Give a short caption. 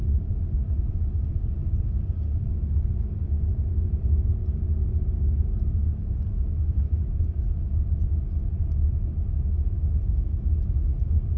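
Truck running, heard from inside the cab: a steady low rumble with a faint engine hum, with no change in pace.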